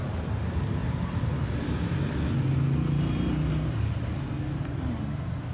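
Road traffic: a steady rumble of vehicle engines, with one engine growing louder about two and a half seconds in and then easing off.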